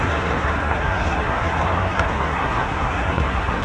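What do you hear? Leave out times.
Steady rumble of a VIA Rail passenger train pulling away from the station, its wheels running on the rails.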